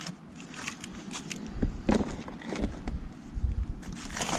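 Newly lit campfire crackling, with irregular sharp pops. There are heavier low rumbles and bumps about two seconds in and again near the end.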